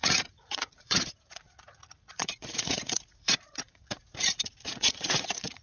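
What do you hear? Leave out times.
Irregular clinks, clicks and clatters of small metal scrap parts and wire being handled, cut and tossed into plastic tubs, with short quiet gaps between.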